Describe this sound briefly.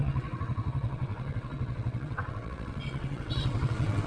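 Kawasaki Ninja 650's parallel-twin engine running at low revs with an even pulse while the bike is ridden off.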